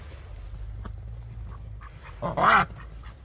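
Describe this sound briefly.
Domestic mallard-type ducks quacking.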